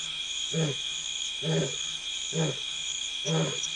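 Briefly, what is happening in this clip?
Lion roaring.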